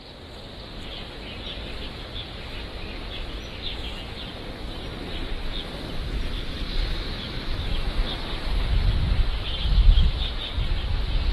Beigan Township, Taiwan - In the small marina
Birds singing, Sound of the waves, In the small marina